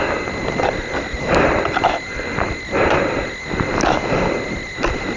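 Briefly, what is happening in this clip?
Ice axe picks striking into snow-covered ice.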